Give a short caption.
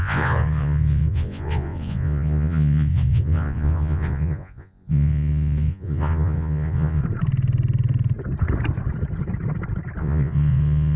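Underwater breathing through a BLU3 NEMO diving regulator, heard from a camera mounted on the diver's head.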